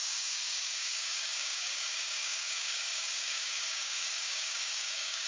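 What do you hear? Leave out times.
Compressed air rushing out of an open blow gun on a compressor tank's outlet: a steady, loud hiss with no breaks.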